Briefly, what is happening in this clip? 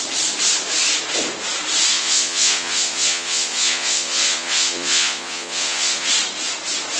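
Board duster rubbed quickly back and forth over a green chalkboard, wiping off chalk writing: a dry scrubbing hiss in rapid repeated strokes.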